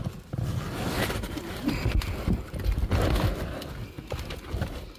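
Hands rummaging through a cardboard box full of shoes: rustling and shuffling, with shoes knocking together a few times, the sharpest knock a little past one and a half seconds in.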